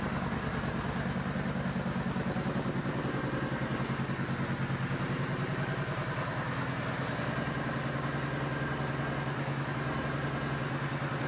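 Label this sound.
motorcycle engine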